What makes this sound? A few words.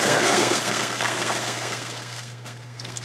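plastic packaging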